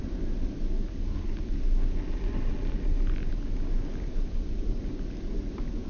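Muffled, steady low rumble of shallow surf-zone water moving around an underwater camera on the sandy bottom, with a few faint ticks.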